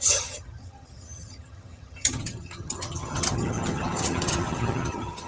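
A person eating inari sushi (rice in fried tofu pouches) up close: chewing with many small irregular wet clicks, and a short noisy burst under half a second in. A sharp click about two seconds in, after which a faint steady hum sits underneath.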